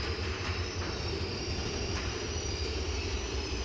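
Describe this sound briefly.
Big Thunder Mountain Railroad mine-train roller coaster running along its track, heard from aboard: a steady rumble of the train.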